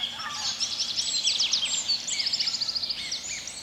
Soundscapes > Nature
Forest atmosphere (localization Poland)
environmental, nature, soundscape, ambient, ambience, birds, calm, peaceful, natural, field-recording, atmosphere, wild, outdoor, European-forest, background, rural, forest, Poland, birdsong